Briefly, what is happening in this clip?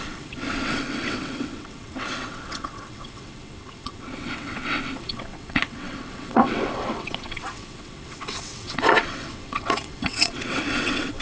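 A person chewing and crunching something close to the microphone.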